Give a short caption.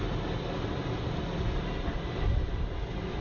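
Open-sided safari ride truck driving over rough road, heard from on board.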